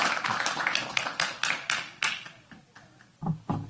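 Irregular sharp taps and knocks at the lectern microphone, about ten over two seconds, as one presenter steps away and the next takes the podium. Then it goes quiet, with a couple of brief low murmurs near the end.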